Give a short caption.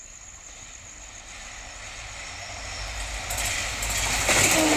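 Passenger express hauled by a WDP4D diesel-electric locomotive passing at speed.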